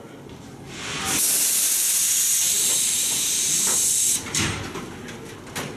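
Compressed air hissing loudly from a passenger train's air brake system, starting about a second in and lasting about three seconds, followed by a single short sharp knock.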